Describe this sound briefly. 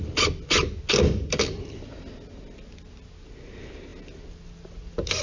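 Makita 18-volt cordless drill driving wood screws into a pine chair frame in short bursts.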